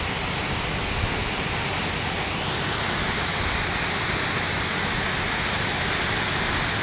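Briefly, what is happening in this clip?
Shallow river running over rocks: a steady rush of flowing water with a low rumble underneath.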